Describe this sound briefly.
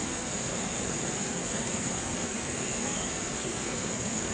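Rushing water of a fast, swollen river, a steady even noise.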